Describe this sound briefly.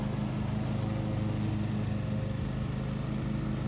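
2013 John Deere X320 lawn tractor's engine running at a steady speed as the tractor drives across grass.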